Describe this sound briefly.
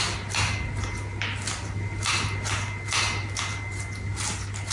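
Kitchen scissors snipping fresh parsley inside a glass.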